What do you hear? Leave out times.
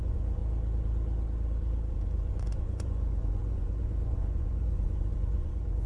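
Beechcraft G36 Bonanza's six-cylinder Continental IO-550 engine running steadily at low taxi power, heard from inside the cockpit as a loud, even drone over a deep rumble.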